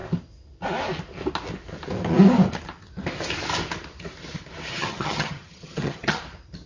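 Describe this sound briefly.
Rustling, scraping and clicking as a backpack is handled and closed up, a string of short irregular strokes.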